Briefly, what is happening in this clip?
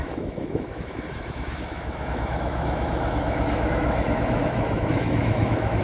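A Class 60 diesel locomotive hauling loaded box wagons slowly round a curve.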